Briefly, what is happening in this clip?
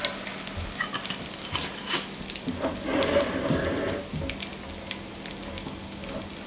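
Dry white wine sizzling and crackling in a hot pan with chopped shiitake mushrooms, many small pops as it bubbles and reduces.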